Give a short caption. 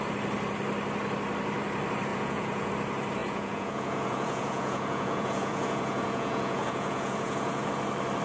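Fire truck engine running steadily at high revs, as when it drives the pump feeding the hoses, over a steady hiss.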